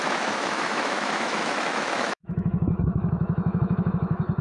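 A steady, even hiss that cuts off abruptly about two seconds in. After it, a motorcycle engine runs with a fast, even low putter.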